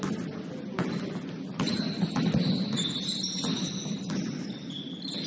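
Basketball shoes squeaking on a gym floor during play, several high squeals overlapping at slightly different pitches, with a few sharp thuds of the ball bouncing over a low murmur of the hall.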